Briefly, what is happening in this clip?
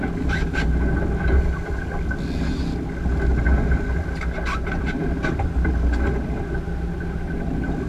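Boat's twin outboard motors running steadily with a low rumble and a steady high whine.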